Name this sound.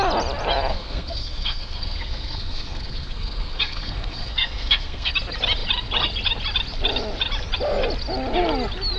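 flamingo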